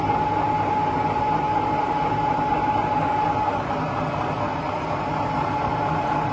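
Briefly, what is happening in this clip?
Colchester Student 1800 lathe running under power.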